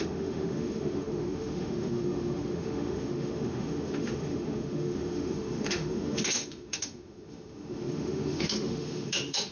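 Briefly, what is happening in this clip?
Scattered metal clinks and knocks from setting and locking a wood lathe's tool rest.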